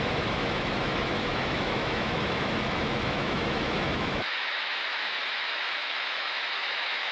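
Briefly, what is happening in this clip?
Steady rushing airflow noise of an airliner in flight, heard from inside the aircraft.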